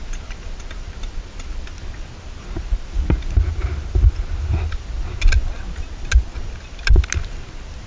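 Irregular sharp clicks and knocks of ice axes being handled against hard ice, over dull low bumps, with the sharpest click near the end.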